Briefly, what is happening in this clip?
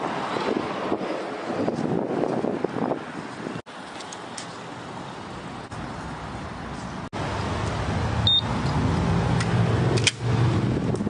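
Outdoor road-traffic noise.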